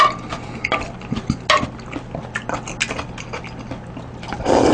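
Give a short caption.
A spoon clinking and scraping against a ceramic bowl while eating.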